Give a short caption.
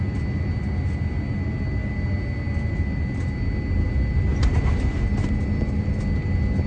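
Jet airliner cabin noise beside the wing of a Boeing 787-8: a steady low rumble of its Rolls-Royce Trent 1000 engines and the airflow, with a thin steady whine above it.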